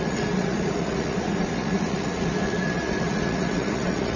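Steady hum of ship's engine-room machinery and ventilation heard from the engine control room: a low drone with a faint high whine over it.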